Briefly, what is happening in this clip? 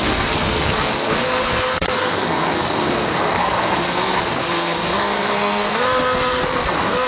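Small two-stroke nitro RC car engine, revving up and falling back again and again, with stretches of steady running in between. A constant hiss of static from the wireless camera link runs underneath.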